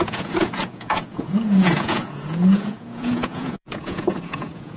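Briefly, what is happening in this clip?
Rope being wound by hand around a wooden post: faint scattered rustles and scrapes of the fibre against wood and hands, with a few sharp clicks and taps.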